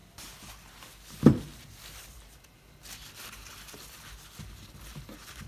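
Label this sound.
paper rustling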